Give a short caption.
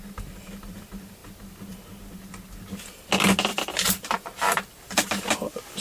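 A faint steady hum with scattered light clicks.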